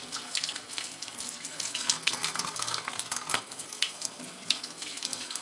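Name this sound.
water tap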